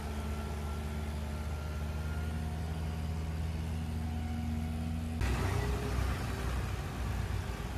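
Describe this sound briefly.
Tractor engines at a tractor pull. First an Oliver Row Crop 66's four-cylinder engine holds a steady note.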